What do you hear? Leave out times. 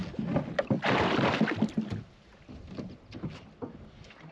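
Hooked northern pike thrashing at the surface against the boat's side, splashing water in several bursts.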